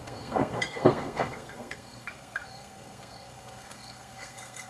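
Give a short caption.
Metal clicks and clinks of a Knipex pliers wrench being adjusted and clamped across an AR-15 upper receiver to press a roll pin in.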